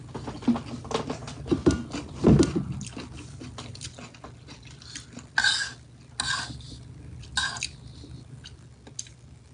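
Close-up mouth sounds of chewing scrambled eggs with vegetables. Around the middle come three short scrapes and clinks of a metal fork in the bowl, and near the end a single click.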